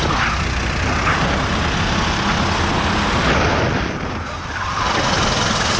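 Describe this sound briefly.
Racing kart engine running hard, heard from on board the kart along with the rush of air and tyre noise.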